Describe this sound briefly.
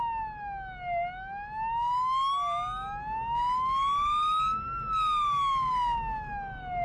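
Police car siren wailing.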